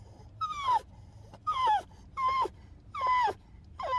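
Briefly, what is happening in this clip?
A pug whining in a string of about seven short, high cries, each sliding down in pitch: frightened whining, which the owner calls terrified.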